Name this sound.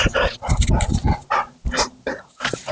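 animal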